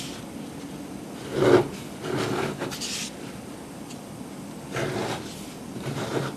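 Two small hard-plastic toy vending-machine candy dispensers being turned by hand and slid on a tabletop: a few short plastic scrapes and rubs, with a dull knock a little under one and a half seconds in.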